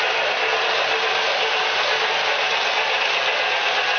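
K-Line O-gauge model trains running on Lionel Fastrack three-rail track: a steady mechanical whir and rattle of the locomotives' motors and gears and the wheels rolling over the track.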